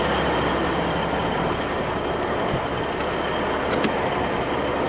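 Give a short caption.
Metal clanking and clinking.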